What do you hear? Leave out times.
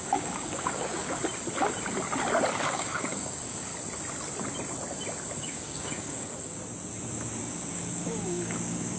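Steady high-pitched drone of insects in the swamp, with the light splash and drip of kayak paddles now and then.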